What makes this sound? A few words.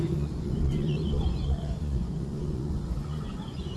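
bird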